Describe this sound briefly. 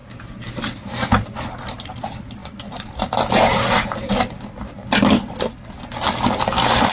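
Plastic parcel wrapping and tape being torn open by hand, with crinkling and rustling as a cardboard box is worked out of it; irregular bursts.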